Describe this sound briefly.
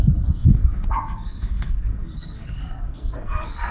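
Birds chirping and whistling.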